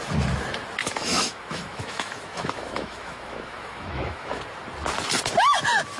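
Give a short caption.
Irregular crunching and rustling steps outside a tent at night, from something unseen moving around.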